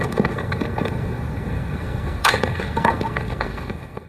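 Sharp knocks on a dirt softball infield after a drag bunt, over a steady low outdoor rumble. A small knock comes just under half a second in, then a loud crack about two and a half seconds in, followed by a few lighter clicks. The sound fades out near the end.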